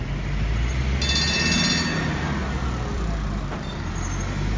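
Stadler Citylink tram-train running slowly on street track with a steady low rumble. About a second in, a high ringing squeal sounds for about a second.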